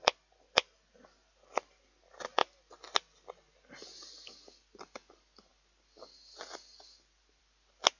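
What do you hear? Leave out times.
A kitchen knife chopping an onion small on a plate.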